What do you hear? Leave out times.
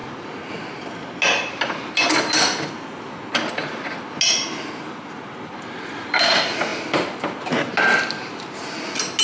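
Metal hand tools and parts clicking and clinking in short, irregular clusters with quiet gaps between, some strikes ringing briefly.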